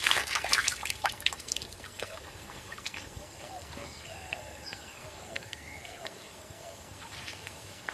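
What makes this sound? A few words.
water splashing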